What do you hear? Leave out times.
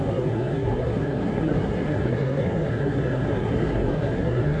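Steady cockpit noise of a Blue Angels F/A-18 jet in flight: a dense, even rush of engine and airflow with a thin steady whine above it.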